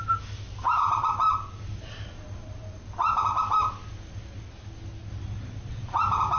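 A zebra dove (perkutut) cooing. It gives three short coo phrases, each a quick run of pulsed notes, about two to three seconds apart.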